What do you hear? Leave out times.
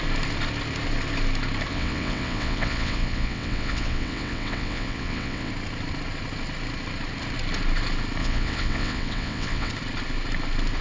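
Dirt bike engine running as the bike rides over a rough dirt track, its level rising and falling a little with the throttle, under a steady rushing noise of wind and track.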